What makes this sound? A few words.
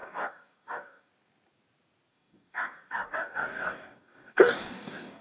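dog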